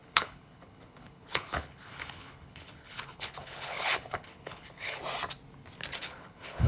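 A sheet of paper being folded and pressed down by hand: intermittent rubbing and rustling with a few sharp ticks. A louder low rumble comes near the end.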